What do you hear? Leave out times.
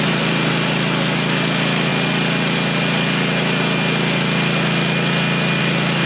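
Portable band sawmill's engine running steadily.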